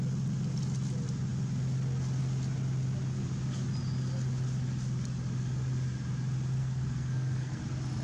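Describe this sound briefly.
A steady low engine hum, like a motor running at idle.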